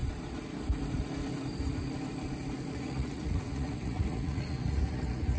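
Wind buffeting the microphone outdoors: a steady, gusty low rumble, with a single thump about half a second in.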